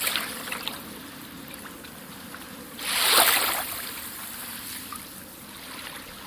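A steady rushing, water-like noise that swells once about three seconds in.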